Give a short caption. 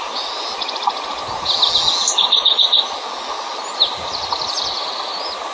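Bald eagles calling at the nest: high-pitched chattering runs of rapid piping notes.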